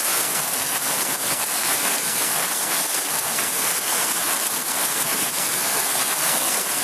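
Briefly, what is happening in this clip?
Heavy rain falling steadily in a downpour: an even, unbroken hiss.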